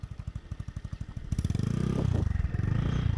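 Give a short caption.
Small motorcycle engine running at low speed, its separate firing pulses easy to hear. It eases off.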